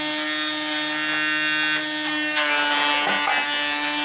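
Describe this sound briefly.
Combination woodworking machine running with a steady motor whine as its jointer-planer cutterhead planes a board, with the rasp of wood being cut and occasional sharp knocks.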